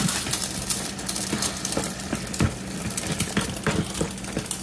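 A spoon stirring macaroni, ground beef and cheese in a pan of simmering, starchy pasta water, with a light bubbling hiss and scattered clicks and scrapes of the spoon against the pan.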